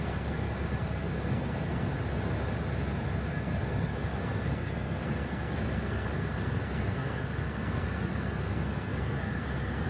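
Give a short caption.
Helicopter running steadily in flight.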